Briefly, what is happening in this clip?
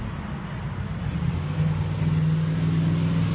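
Low running of a road vehicle's engine.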